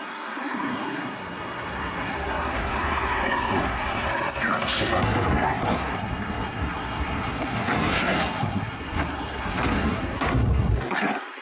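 Mack garbage truck with a Labrie automated side-loader arm: the engine revs up to drive the hydraulics as the arm grabs and lifts a trash cart, with several loud clanks and bangs as the cart is shaken out over the split-body hopper. The engine drops back to idle near the end as the arm lowers the empty cart.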